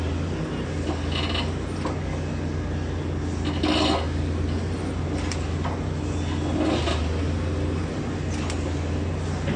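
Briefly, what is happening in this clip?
Steady low drone of the hydraulic machinery running a Giken Silent Piler, a press-in sheet pile driver.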